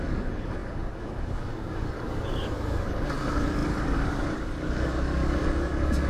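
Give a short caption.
Yamaha MT15 motorcycle running steadily on the move, its single-cylinder engine holding an even note under continuous road noise.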